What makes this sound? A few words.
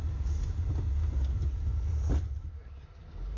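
4x4 engine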